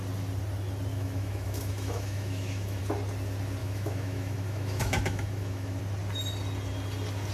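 Chopped tomatoes tipped off a plate into an aluminium cooking pot of frying onions, heard as a few light clicks and knocks, with a cluster of them about five seconds in. A steady low hum runs underneath.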